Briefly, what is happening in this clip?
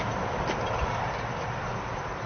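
Outdoor background noise on a parking lot.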